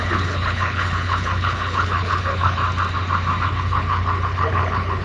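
HO scale model steam locomotive running, its sound making a rhythmic chuffing at about six beats a second over a steady low hum.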